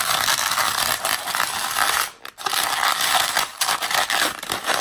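Latex 160 modelling balloon rubbing and squeaking against itself and the hands as its petal bubbles are pulled up and twisted round. The sound breaks off briefly a little over two seconds in.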